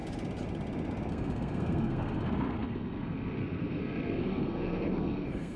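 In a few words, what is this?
noise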